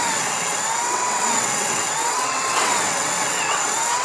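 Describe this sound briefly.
Cordless drill boring a 5/8-inch hole through a rough cedar rail, its whine wavering up and down in slow swells.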